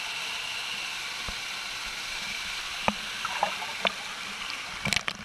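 Waterfall pouring into a plunge pool, a steady rush of water close to the camera. In the second half, a few sharp splashes and knocks from water and drops hitting the camera break through the rush.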